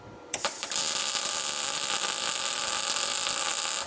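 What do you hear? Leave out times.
Wire-feed (MIG) welder laying a heavy tack weld on steel plate.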